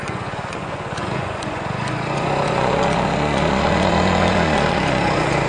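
Motorcycle engine chugging at low speed, then pulling away about one and a half seconds in, its note rising and getting louder before holding steady as the bike picks up speed.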